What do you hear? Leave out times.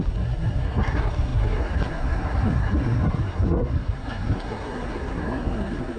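Freeway traffic on I-205 heard from a bicycle beside the road, loud.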